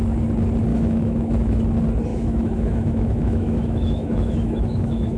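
Airliner cabin noise in flight: a loud, steady rumble of engines and rushing air with a steady low hum, heard from inside the cabin.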